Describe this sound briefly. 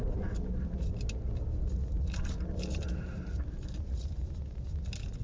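Wrench on a new oil filter giving short, irregular metallic clicks as the filter is tightened, over a steady low rumble.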